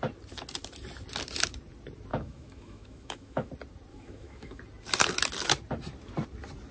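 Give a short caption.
Paper donut wrapper handled on a table: scattered light taps and rustles.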